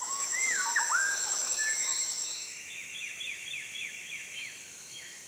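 Rainforest ambience fading in: birds call over a steady high-pitched insect drone, first a few swooping whistles, then a quick run of short descending notes, about five a second.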